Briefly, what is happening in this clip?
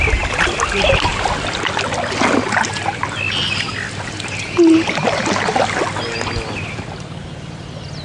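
Water rippling and splashing around a kayak in quick current.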